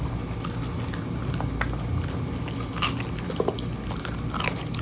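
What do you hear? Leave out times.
Cavalier King Charles spaniel gnawing a chew stick: faint, scattered crunches and clicks of teeth on the chew over a low steady room hum.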